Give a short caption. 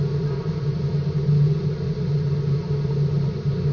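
Steady, unbroken low mechanical hum with several constant tones over a rushing noise, from the fish tank's water circulation system.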